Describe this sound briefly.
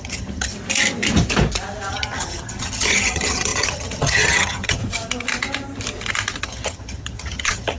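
Handling noise of a broken laptop LCD panel: scattered clicks, taps and short scrapes as it is turned over and a cutter blade is worked along its edge.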